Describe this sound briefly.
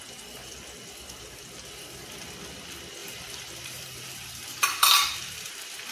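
Poppy-seed paste being scraped from a small steel bowl into a steel kadai over a low steady hum and a faint sizzle of masala in the pan.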